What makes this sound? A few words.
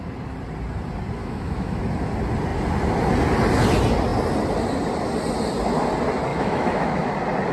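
freight train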